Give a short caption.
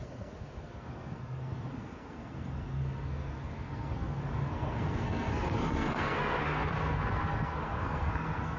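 Jet engines of an airliner landing close by: a loud rumble with whining tones that glide downward as the plane passes.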